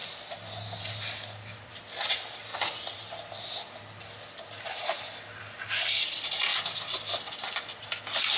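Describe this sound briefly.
Pages of a Mythographic Wild Summer adult coloring book being turned and smoothed down by hand: paper swishing and rustling in repeated bursts, with a faint steady low hum underneath.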